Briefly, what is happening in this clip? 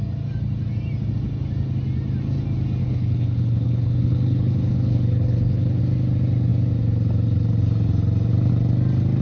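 Lifted side-by-side UTV's engine running at a steady low drone.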